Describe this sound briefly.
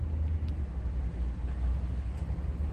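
Wet city street ambience.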